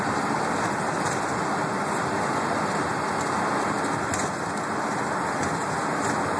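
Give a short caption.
Transit bus driving at speed, heard from inside the cabin: a steady mix of engine and road noise that holds an even level throughout.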